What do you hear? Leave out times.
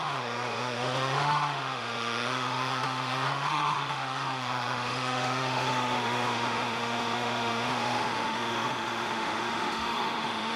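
Novarossi glow-fuel two-stroke engine of a Kyosho Inferno MP9 TKi3 1/8-scale buggy, heard close up from the car itself.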